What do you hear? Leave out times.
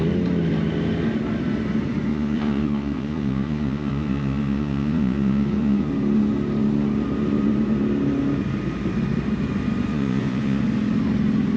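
Motorcycle engines running and revving, their pitch rising and falling again and again.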